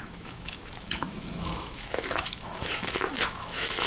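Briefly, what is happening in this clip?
Close-up crunching of corn on the cob as kernels are bitten off the cob and chewed, in irregular crisp bites.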